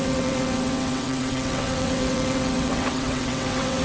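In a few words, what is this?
hum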